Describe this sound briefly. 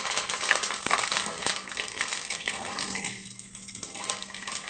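Neem leaves sizzling and crackling in hot oil in a small kadai.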